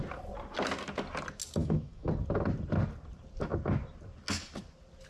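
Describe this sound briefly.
Hollow knocks and clatter of fishing gear being handled in and against a plastic kayak, a dozen or so sharp thunks in a row.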